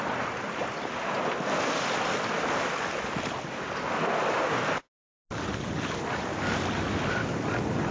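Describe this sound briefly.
Wind buffeting the microphone over the rush of waves and water along the hull of a sailing yacht under sail, with no engine running.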